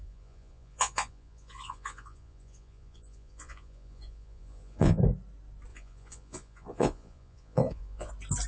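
A glass bottle and an ice-filled glass tumbler handled on a table: scattered sharp clinks and knocks, the loudest a heavy knock about five seconds in, with a brief rattle of ice early on.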